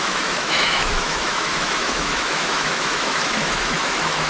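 Steady rushing of a small forest stream running over rocks.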